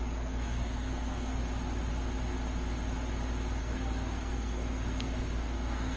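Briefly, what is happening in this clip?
Steady low hum with a constant hiss, unchanging throughout.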